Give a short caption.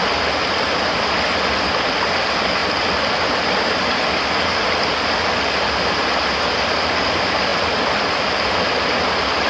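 Stream water rushing steadily over rocks and a small cascade.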